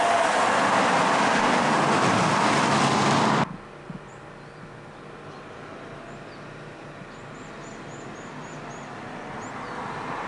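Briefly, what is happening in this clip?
Audi A4 saloon driving toward the microphone, its engine and tyre noise swelling steadily louder as it approaches. This happens in three takes, each cut off abruptly at its loudest.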